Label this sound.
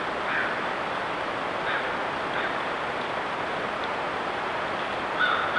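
bird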